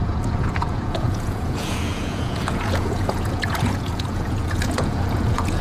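A small fishing boat's motor idling with a steady low hum, while water splashes and knocks around the hull and a diver in the water, with a brief rush of splashing about two seconds in.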